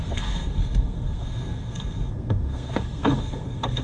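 Low, steady rumble of wind on the microphone aboard a fishing boat, with a few faint clicks and knocks on the boat.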